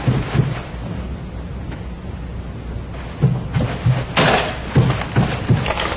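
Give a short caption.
A series of dull, low thumps in two clusters.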